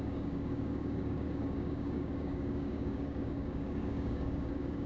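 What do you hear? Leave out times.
Fire engine's diesel engine running steadily, a constant unbroken drone with a steady hum, heard from the dash camera in the cab.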